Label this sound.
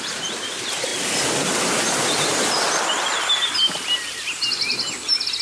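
ocean waves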